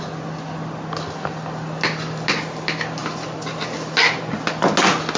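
Kitchen knife cutting through a block of potato gnocchi dough and clicking against the countertop several times. About five seconds in comes a louder clatter as the knife is laid down on the counter.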